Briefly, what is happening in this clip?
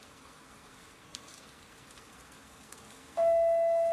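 R46 subway car's door-closing chime.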